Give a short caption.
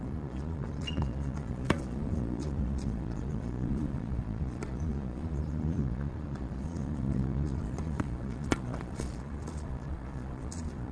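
Tennis balls fed by a ball machine struck with a racket.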